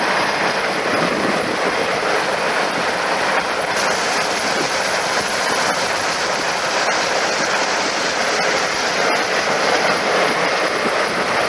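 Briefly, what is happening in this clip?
Heavy machinery running steadily, a loud unbroken din with no pauses.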